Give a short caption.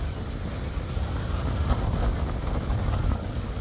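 Wind rumbling on the microphone over the steady wash of surf breaking on a rocky shore.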